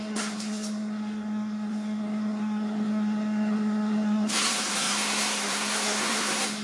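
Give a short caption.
Wire-feed welder laying two tack welds on a steel truck-frame splice.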